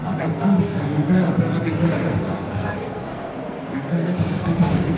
Sound effects > Human sounds and actions
#05:07 Segundo gol del Valencia (Hugo Duro; minuto 51 de partido) #08:14 Tercer gol del Valencia (Hugo Duro; minuto 53 de partido) #11:32 Cuarto gol del Valencia (Diego López; minuto 56 de partido) Second half of the match played by Valencia C.F. in Mestalla Stadium. It was a post Dana match, against Betis. Valencia won 4 to 2. Recorded using the Sony PCM M10 internal mics in Low Gain setting. With gain between 2 and 3. I still had to tweak the hottest parts with Izotope RX 11. ····················································· Segunda parte del partido del Valencia C.F. en el Mestalla. Partido post DANA, contra el Betis. Ganó el Valencia 4 a 2. Grabado con los micros internos de la Sony PCM M10 en configuración LOW Gain. Con la rosca entre el 2 y 3. Aún así he tenido que de clipar algún momento con el Izotope RX 11. Exportado en Protools a 16bits para poder subirlo aquí (limita a 1GB).